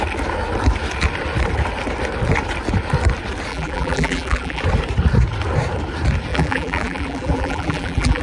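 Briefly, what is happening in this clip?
Mountain bike being ridden along a trail: wind rumbling on the microphone, with tyre noise and frequent clicks and rattles from the bike over bumps.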